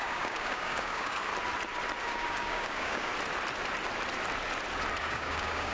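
Arena audience applauding steadily: many hands clapping for a figure skater at the end of her program.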